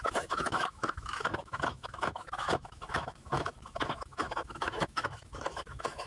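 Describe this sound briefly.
Cardboard toothpaste boxes being handled and set down into a plastic bin: a quick run of small taps, knocks and scrapes with cardboard rustling between them.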